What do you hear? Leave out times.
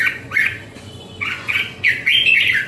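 Red-whiskered bulbul singing, a steady string of short, quick chirping phrases.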